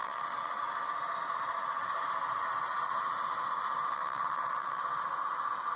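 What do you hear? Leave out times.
Model train running along the track.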